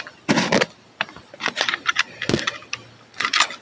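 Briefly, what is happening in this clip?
Scattered plastic clicks and taps from a McDonald's Inside Out 2 Disgust Happy Meal toy being worked by hand, as it is tried with its discs. The toy is not working well.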